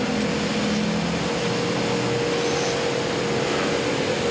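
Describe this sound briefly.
Boat engines running steadily under wind and water noise.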